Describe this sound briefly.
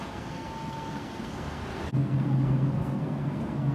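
Steady background noise.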